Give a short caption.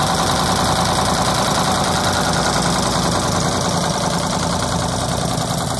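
1981 Ford 9000 grain truck's diesel engine idling steadily, freshly started.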